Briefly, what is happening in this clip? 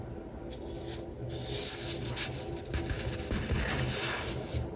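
Hands crushing molded shapes of black baking soda, a soft, irregular gritty crunching and rustle of powder crumbling through the fingers.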